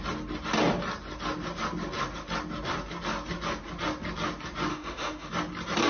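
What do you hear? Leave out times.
Courgette being grated on a flat metal hand grater.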